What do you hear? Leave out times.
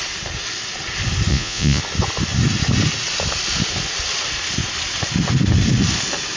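Chopped snake meat sizzling in a pan over a wood fire, a steady hiss throughout.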